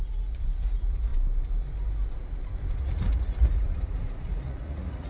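Car driving through town, heard from inside the cabin: a steady low engine and road rumble, with a couple of short knocks a little past halfway.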